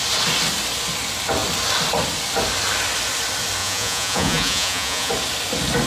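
Ground lamb sizzling faintly in a stainless steel sauté pan over low heat, with a wooden spoon scraping and knocking against the pan several times as it breaks up the meat.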